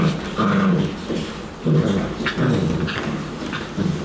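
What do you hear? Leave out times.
Young puppies growling in play as they tussle over plush toys, in irregular bursts with a few higher yips.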